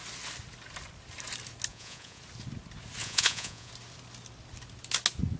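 Scattered crackles and sharp snaps of dry twigs and leaves, with two louder snaps about three and a half seconds in and near the end, and a few soft low thumps.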